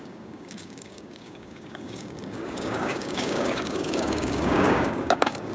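A soft rushing noise swells and fades, then a few sharp clicks come as a motorcycle carburetor is handled and set down in a plastic parts tray.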